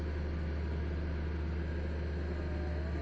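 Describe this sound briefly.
Engine of a hydraulic pile-driving rig running steadily with a deep drone.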